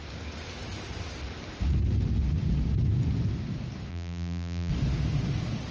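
Heavy rain falling on leaves and paving, with a low rumble of thunder that sets in suddenly about one and a half seconds in and slowly fades, swelling once more before dying back.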